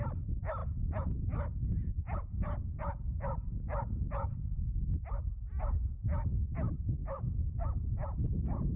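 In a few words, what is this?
dog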